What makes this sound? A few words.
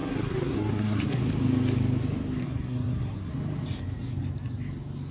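engine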